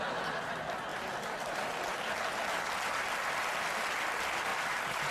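Studio audience applauding steadily: an applause break in response to a stand-up joke.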